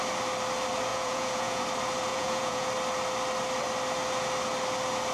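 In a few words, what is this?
shop vacuum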